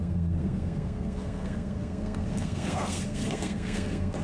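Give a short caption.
ZiU-682 trolleybus heard from on board.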